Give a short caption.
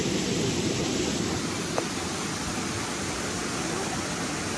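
Steady rush of flowing stream water.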